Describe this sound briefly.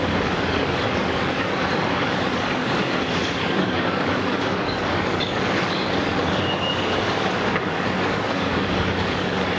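Large Hitachi hydraulic demolition excavator at work: its diesel engine runs steadily under a continuous clatter and crunch of the steel bucket breaking and raking concrete rubble.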